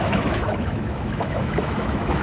Villefranche-sur-Mer, France - Villefranche sea sounds 2
Sounds of the sea from the rock jetty. Here the mics were on the rocks, so the sound from above and below are almost equal in volume and harder to tell where one ends and another begins.
(zoom H4n internal mics)